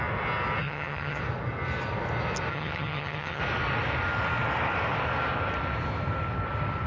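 Avro RJ85 air tanker's four turbofan engines at takeoff power during the takeoff roll: a loud, steady jet noise with a high whine that slowly falls in pitch.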